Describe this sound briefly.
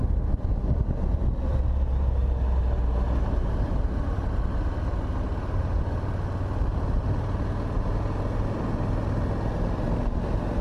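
Honda NC700X's parallel-twin engine running at road speed, recorded on board with heavy wind rumble on the microphone.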